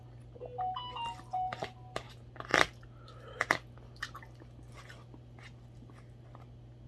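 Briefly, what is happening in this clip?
Close-up eating sounds from a person eating mackerel porridge with a metal spoon: chewing.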